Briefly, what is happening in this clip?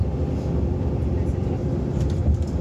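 Steady low rumble of a bus's engine and tyres heard from inside the cabin while it drives along a motorway.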